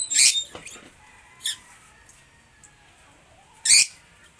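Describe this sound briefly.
Lovebirds giving short, shrill, high-pitched chirps, about five of them.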